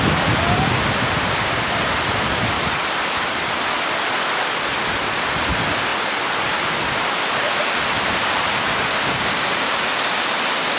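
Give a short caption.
A rocky mountain stream rushing over stones, a steady hiss of water.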